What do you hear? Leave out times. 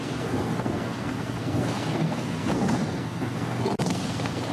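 Skateboard wheels rolling and carving around a bowl, a steady rumble broken by sharp clacks as the trucks and board hit the coping and walls.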